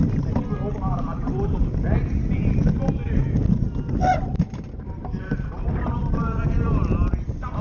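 Wind buffeting a bike-mounted camera's microphone and the cyclocross bike rattling over the course at race speed, with voices in the background throughout.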